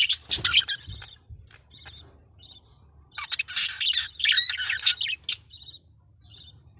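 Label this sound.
budgerigar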